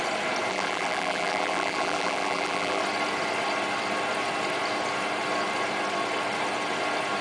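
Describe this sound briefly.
Hotpoint Ultima WT960 washing machine's motor turning the drum in a wash tumble.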